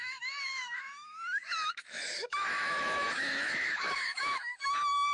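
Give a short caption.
A person screaming at a very high pitch.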